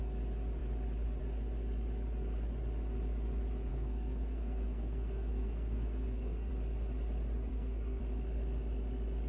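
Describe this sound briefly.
Tractor diesel engine running steadily.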